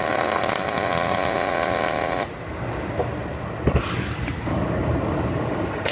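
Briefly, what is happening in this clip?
Wire-feed (MIG) welder laying beads along a steel frame rail seam.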